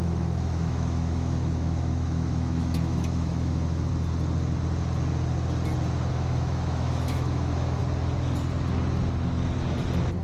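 Single-engine Cessna's piston engine and propeller running steadily at takeoff power through the takeoff roll and climb-out, a constant drone under a rush of air. About ten seconds in, the rushing noise cuts off abruptly, leaving a duller engine sound.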